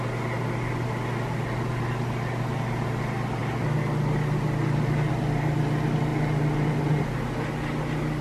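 A steady low mechanical hum, like a running motor or appliance, slightly louder between about three and a half and six and a half seconds in.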